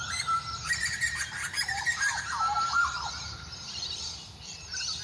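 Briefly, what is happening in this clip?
Butcherbirds calling with fluty, gliding notes among many other birds chirping in a dawn chorus.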